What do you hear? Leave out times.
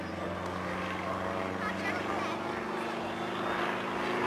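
Aerobatic propeller plane's engine running at high power through aerobatic manoeuvres.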